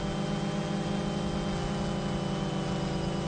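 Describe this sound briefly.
A drone's electric motors and propellers running steadily, close to the onboard camera, their pitch dipping briefly a few times as the throttle eases.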